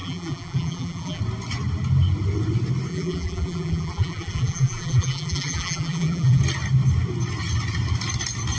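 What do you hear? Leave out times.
Inside a New Flyer XN40 city bus under way: the Cummins Westport L9N natural-gas engine and Allison automatic transmission running, the engine note rising and falling as the bus pulls away and changes gear, over road noise.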